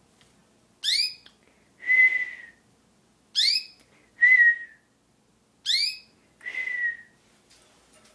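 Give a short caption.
A person whistling back and forth with small caged birds.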